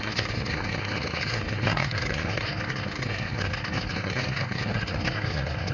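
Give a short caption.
Motorbike engine running steadily while riding along a road, under a constant rush of wind and road noise.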